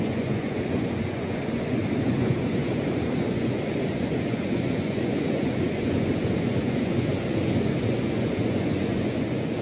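Steady rush of surf breaking on a sandy beach.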